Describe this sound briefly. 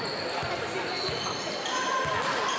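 Sounds of a basketball game in an echoing sports hall.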